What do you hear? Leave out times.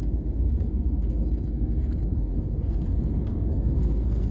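Inside the cabin of a jet airliner during the landing roll: steady, loud rumble of the engines and wheels on the runway.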